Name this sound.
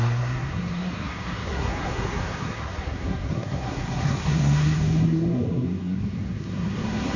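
vehicle convoy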